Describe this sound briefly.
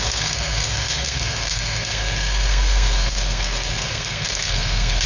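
Broth in a steel wok sizzling and simmering as the liquid from a can of abalone is poured in. There are a few light clicks of the can and spatula against the wok, over a low steady hum.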